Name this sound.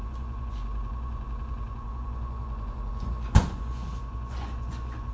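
hum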